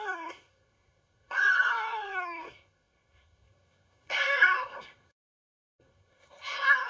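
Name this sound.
cat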